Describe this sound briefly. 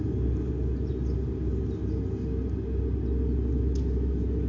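Loud, steady low rumbling drone of a horror-film sound bed.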